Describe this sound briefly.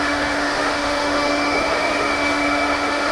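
Multi-spindle CNC oval mortising machine running steadily as it cuts female oval mortises into wooden chair parts. Its spindle motors give a constant hum with a thin high whine over a noisy haze.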